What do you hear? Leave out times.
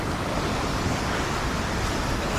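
Ocean surf washing and breaking against a rock ledge, with wind rumbling on the microphone and a few brief hisses of breaking water.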